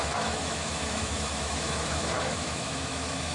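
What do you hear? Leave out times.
Diesel engine of a Caterpillar E200B hydraulic excavator running steadily under digging load.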